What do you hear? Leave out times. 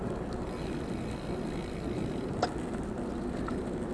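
Wind rushing over the microphone and tyres rolling on asphalt as a bicycle rides along at a steady pace, with a few light clicks.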